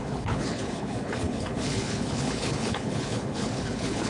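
A rolling pin knocks twice against the work surface at the start as samosa dough is rolled out thin, then only quiet room tone with a few faint ticks.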